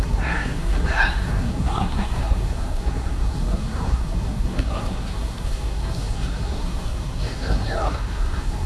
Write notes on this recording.
There was a high speed chase that ended when the cops pushed the robber's car off the road. The cops had shot and killed the criminal when he came at them with a machete. This was about an hour or two after those events had played out. The crime scene was at the entrance of the apartments, but they had it blocked off all the way up to almost the security booth.